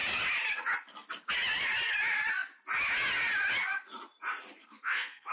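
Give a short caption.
Two cats fighting.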